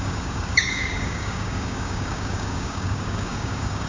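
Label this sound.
badminton racket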